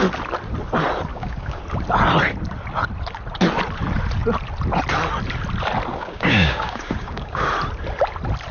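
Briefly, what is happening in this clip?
Water sloshing and gurgling against a small boat's hull, with wind buffeting the action camera's microphone and irregular splashes and knocks throughout.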